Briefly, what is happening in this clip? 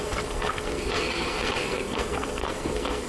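Close-up crunching of raw cucumber being bitten and chewed: a quick, irregular run of crisp, wet crunches.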